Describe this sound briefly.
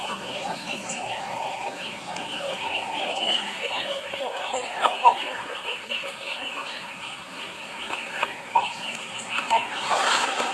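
African wild dogs twittering at a kill: a steady stream of short, high, bird-like chirps.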